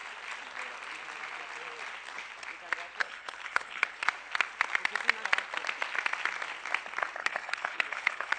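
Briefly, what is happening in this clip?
Audience applause.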